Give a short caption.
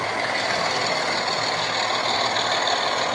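Several model trains running at once on a layout.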